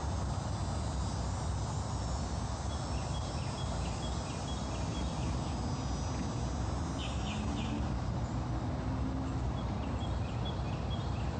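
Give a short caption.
Outdoor ambience.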